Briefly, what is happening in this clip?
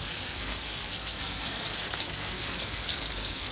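Steady rain falling, with fine drip ticks and a low steady hum underneath.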